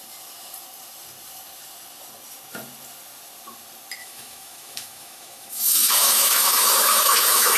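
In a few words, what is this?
running water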